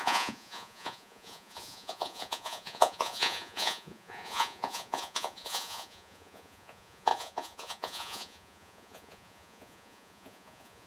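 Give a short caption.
Light clattering and knocking of a plastic funnel and small items being handled and set down on concrete paving, in three spells of quick clicks with short pauses between.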